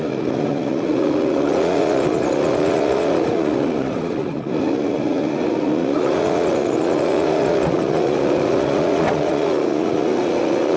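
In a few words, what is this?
RC sound unit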